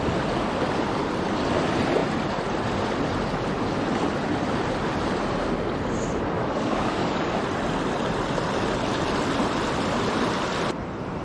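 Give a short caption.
River water rushing steadily past, the river running a little full.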